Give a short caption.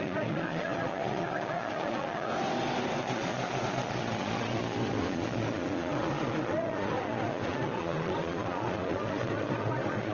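A field of dirt-track sport modified race car engines running and revving together, their pitch rising and falling as the cars circle the oval.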